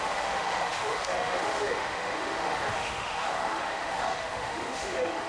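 Southern Class 313 electric multiple unit pulling away down the line, a steady running noise from its wheels and motors.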